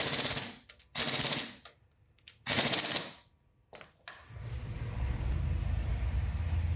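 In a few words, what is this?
impact wrench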